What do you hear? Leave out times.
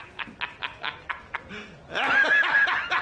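A man laughing hard: a high, squealing cackle.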